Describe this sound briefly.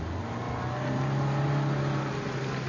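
A 4x4 off-road vehicle's engine pulling.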